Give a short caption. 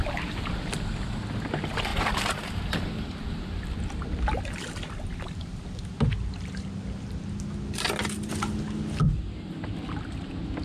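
Canoe paddling: a paddle dipping and splashing in the river water at irregular intervals, over a steady low rumble.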